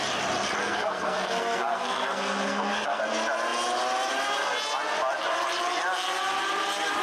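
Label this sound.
race car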